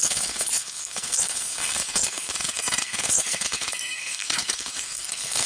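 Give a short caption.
A broom sweeping a dirt floor strewn with straw.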